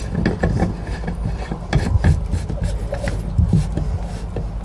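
The aerator of a Phoenix Faucets Catalina RV bathroom faucet being screwed back onto the spout tip by hand: faint rubbing and scraping of the threads with a few small, scattered clicks.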